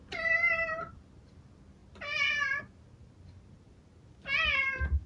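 Long-haired domestic cat meowing loudly three times, each call about two seconds after the last. The cat is crying out for its owner, who has stepped away. A soft low thud comes near the end.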